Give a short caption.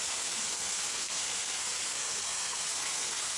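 Steady rushing hiss of running or falling water.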